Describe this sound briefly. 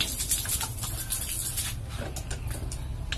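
Light clicks and taps of a plastic soft-drink bottle being handled.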